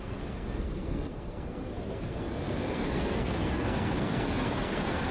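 Ocean surf washing up the beach with wind buffeting the microphone; the wash swells louder in the second half, then eases.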